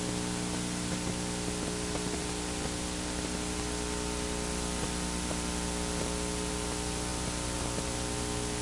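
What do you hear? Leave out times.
Steady electrical mains hum, a low buzz with several overtones, over a light hiss, with no programme sound.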